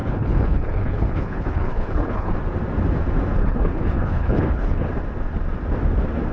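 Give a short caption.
Suzuki GSX-R1000's inline-four engine running steadily while riding, with wind rushing over the microphone.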